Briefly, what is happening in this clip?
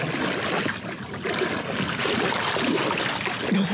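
Water splashing and sloshing as a hooked bass thrashes at the surface and is brought in by hand in shallow creek water.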